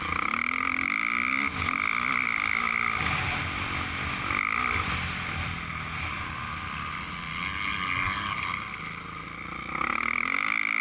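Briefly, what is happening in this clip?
Motocross dirt bike engine heard from the rider's helmet camera, opening up hard and easing off in turn through the lap.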